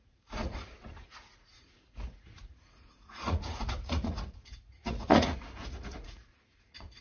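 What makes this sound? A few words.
knife scraping fish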